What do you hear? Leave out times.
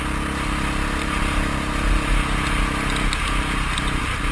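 Dirt bike engine running steadily while riding on a gravel road, heard from a helmet-mounted camera.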